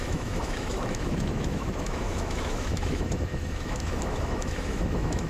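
Wind buffeting the microphone of a camera on a mountain bike descending a bike-park trail, a steady rumble with faint rattling clicks from the bike and trail.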